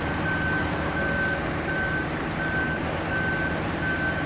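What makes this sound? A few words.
backup alarm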